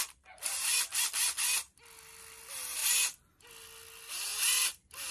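Cordless impact driver run unloaded in about five short trigger pulls. Each time the motor whirs up in pitch, sometimes holds a steady speed for a moment, then winds down. It is being shown to run in both forward and reverse.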